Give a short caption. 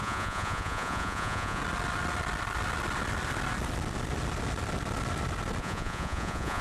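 Porsche 981 Boxster's flat-six engine heard from inside the cabin under full throttle on track.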